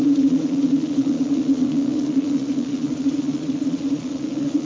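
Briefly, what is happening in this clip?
Battery-operated tin toy robot running: its small motor and gears whir with a rasping buzz.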